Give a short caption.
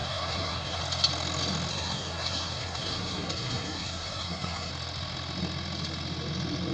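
Swaraj 855 tractor's three-cylinder diesel engine running steadily under load while pulling a cultivator through the soil. It grows fainter as the tractor moves away.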